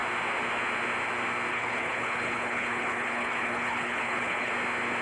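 Steady radio static hiss with a low, constant hum in a Cessna's cockpit in flight.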